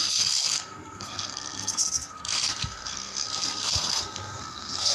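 Homemade RC crawler driving across a smooth floor: several short bursts of scraping, hissing noise from its electric motor, gearing and tyres as it moves and stops.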